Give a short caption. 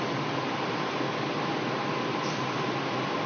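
Steady hum of commercial kitchen fans, with a faint whine held at one pitch.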